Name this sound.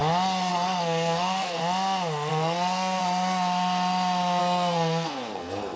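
chainsaw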